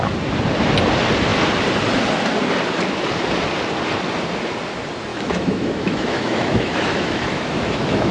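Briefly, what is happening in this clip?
Sea water rushing and breaking along a sailboat's hull as it sails fast through rolling swells, with wind buffeting the microphone. The rushing swells and eases several times.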